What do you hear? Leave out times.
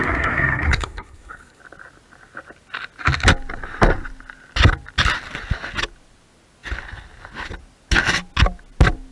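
Traxxas Stampede 4x4 RC truck's electric motor and geartrain whining at speed with a couple of hard knocks as the truck tumbles.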